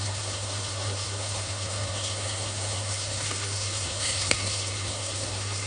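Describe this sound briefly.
Masala with mint and fresh coriander leaves sizzling in an aluminium pressure cooker pot, a steady frying hiss. Late on, a steel slotted ladle stirs it with a few sharp scrapes and knocks against the pot, and the sizzle grows louder.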